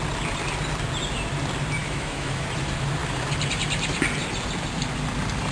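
Outdoor ambience in light rain: a steady hiss with faint, scattered bird chirps and a short rapid trill about two-thirds through. A single soft knock sounds about four seconds in.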